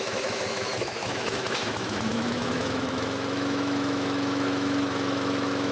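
Briggs & Stratton 3.5 hp lawn mower engine starting off a cordless drill spinning its crankshaft, then running on its own; about two seconds in it rises in pitch and settles into a steady run.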